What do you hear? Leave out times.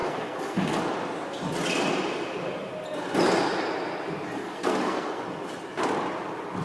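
Squash rally.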